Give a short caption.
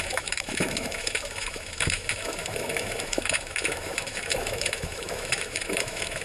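Underwater sound picked up by the camera: a constant crackle of scattered sharp clicks over a hiss of moving water.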